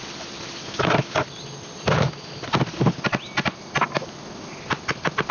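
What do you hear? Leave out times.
Machete chopping green bamboo.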